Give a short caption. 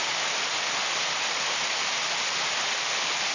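Small river waterfall rushing steadily over rock ledges into a pool, a constant even hiss of falling water.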